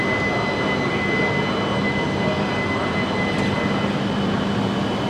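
Steady machine hum and fan-like rush of a Shinkansen train standing at the platform, with a high steady tone that stops about three and a half seconds in and a low hum that fades near the end.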